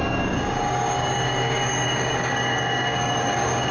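Cabin noise inside an Airbus H160 helicopter in flight: its twin Safran Arrano turboshaft engines and rotor drive give a loud, steady whine over a low hum. A higher whine comes up about half a second in and then holds steady.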